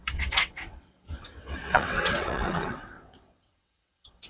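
A person eating: chewing with soft clicking mouth sounds, then a rustle lasting about two seconds.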